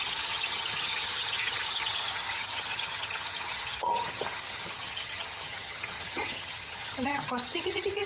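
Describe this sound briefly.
Masala-coated crab and potato pieces sizzling in oil in a non-stick pan while being stirred with a silicone spatula, a steady hiss that eases slightly.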